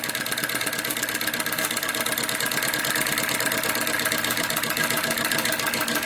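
Scratch-built flame licker (vacuum) engine running fast with a rapid, even beat, getting gradually louder as its burner is moved toward the best flame position.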